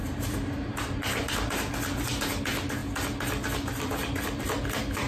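Tarot cards being shuffled and handled: a quick, irregular run of soft clicks and slaps from about a second in, over a faint steady hum.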